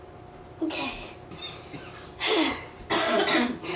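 A girl coughing and clearing her throat, three short bouts a second or so apart.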